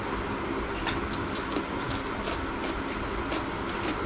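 Eating sounds: scattered crisp clicks of chewing and of fingers working food on a plate, over a steady rumbling background noise.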